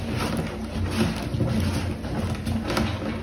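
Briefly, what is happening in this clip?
Puppies and an adult dog moving about on a vinyl floor, with irregular claw clicks and scuffs. A cardboard box is nudged and rustled as the dogs push at it.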